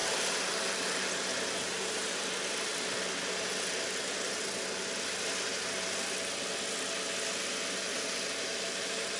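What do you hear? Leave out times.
Kubota ARN460 combine harvester's diesel engine and machinery running steadily. The sound fades gradually as the combine moves away across the field.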